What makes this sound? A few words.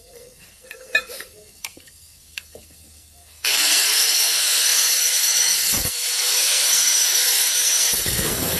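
angle grinder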